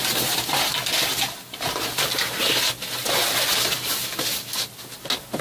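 Rustling and handling of unboxing packaging: a fabric carrying bag and foil-wrapped parts moved about in a cardboard box, with one loud sharp rustle just before the end.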